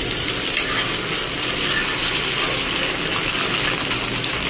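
Dal and chicken tikkis shallow-frying in hot ghee on a flat tawa: a steady sizzle full of fine crackling, with a few light clicks.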